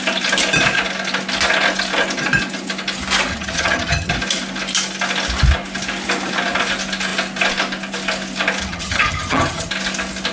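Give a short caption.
Metal kitchen tongs clicking and tapping as crisp deep-fried chicken goujons are lifted off kitchen paper and set on a china plate, over a faint steady crackle.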